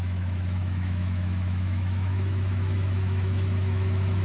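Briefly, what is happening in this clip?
Ursus C-3110's Perkins six-cylinder diesel running steadily under load, pulling a reversible plough through heavy clay.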